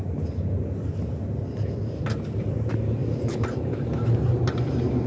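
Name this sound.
machinery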